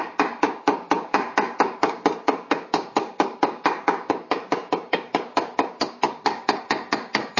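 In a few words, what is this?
metal rod tapping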